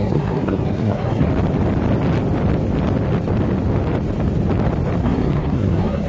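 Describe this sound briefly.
Steady, loud road and wind noise from a vehicle moving at speed, with wind rushing over the microphone and a low rumble underneath.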